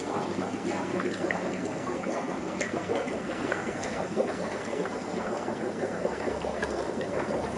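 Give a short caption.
Water trickling and splashing steadily in a shallow aquarium tank, with small scattered clicks and a steady low hum under it.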